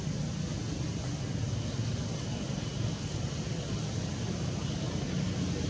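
Steady low outdoor rumble with a fainter hiss above it, unbroken and without distinct events.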